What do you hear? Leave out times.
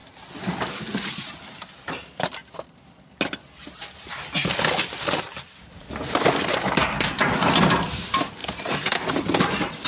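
Gloved hands rummaging through a bin of discarded household items: objects knocking, clattering and clinking together in an irregular run of sharp noises.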